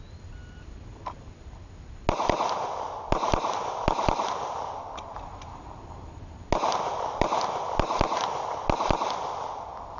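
9mm pistol firing 115-grain steel-cased Winchester USA Forged rounds in quick pairs: six shots starting about two seconds in, then after a short pause six more, each shot trailing off in an echo.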